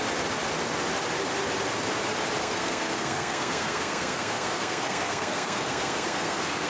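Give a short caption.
Steady rush of pouring and splashing water from a water-park play structure and slide, with no pause.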